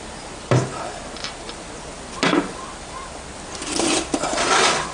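Two sharp knocks about a second and a half apart, dishes set down on a wooden table, then a stretch of scraping and rustling about three and a half seconds in as a man sits down at the table.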